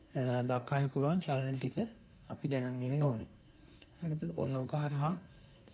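A man's voice speaking in short phrases with brief pauses, lecturing, over a faint steady high-pitched tone in the background.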